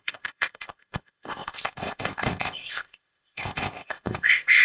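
Quail pecking feed from a metal feeder trough: a rapid, uneven run of small sharp clicks, with one short, louder call near the end.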